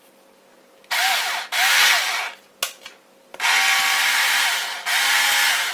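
Interskol OA-3.6 cordless screwdriver motor spinning an empty KWB keyless drill chuck adapter in four short runs, two back to back about half a second in and two more after a sharp click near the middle. Each run has a whine that rises as it starts and falls as it stops.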